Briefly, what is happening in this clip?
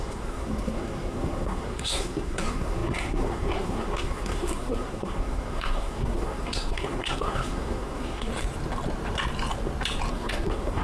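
Close-miked biting and chewing of Korean-style fried whole chicken: irregular crisp crunches and wet mouth clicks.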